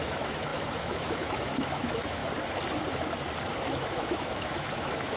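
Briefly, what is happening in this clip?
A shallow mountain stream running over rocks, a steady, even rush of water.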